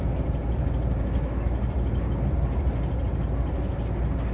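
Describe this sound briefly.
A bus cruising at freeway speed, heard from inside the cabin: a steady low engine drone mixed with road and tyre noise.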